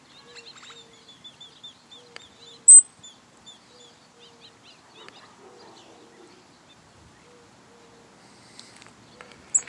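Birds calling: a faint, rapid run of short high chirps, a sharp, loud high chirp about two and a half seconds in and another near the end, over a faint low note that repeats about once a second.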